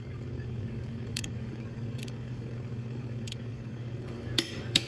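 Click-type torque wrench tightening the oil pump stud nut on a big-block Chevy: a few light clicks, then two sharp, louder clicks close together near the end as the wrench breaks over at its set torque of 60 ft-lb. A steady low hum runs underneath.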